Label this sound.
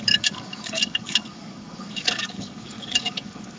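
bolts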